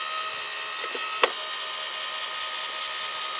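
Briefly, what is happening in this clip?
Electric motors and gearing of a radio-controlled model tipper truck whining steadily.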